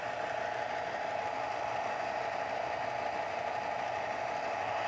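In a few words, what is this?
belt sander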